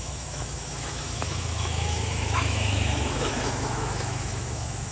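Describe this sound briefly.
Steady high-pitched insect chorus of crickets or cicadas in trees.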